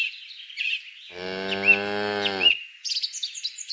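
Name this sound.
cow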